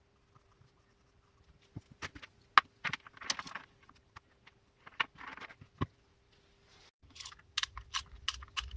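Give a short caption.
Hands clearing small radio parts off a desk: irregular clicks, clinks and knocks as screws, sockets and an old air variable capacitor are picked up and set down.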